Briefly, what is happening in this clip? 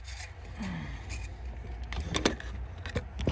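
Scattered clicks, knocks and scrapes of hands at a fuel pump's wiring connector, its lock pressed and the plug pulled free.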